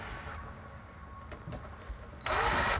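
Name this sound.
power drill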